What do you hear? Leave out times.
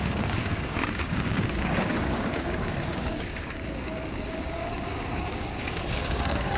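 LEGO Power Functions train running on plastic track, heard from a camera riding on the train: a steady clatter of wheels and track with a faint hum from the motors.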